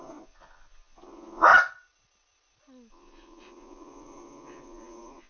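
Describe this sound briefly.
Jack Russell terrier growling low and steadily.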